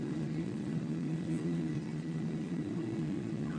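WestJet Boeing 737's jet engines running, heard from inside the cabin by the wing as a loud, steady drone with a constant hum.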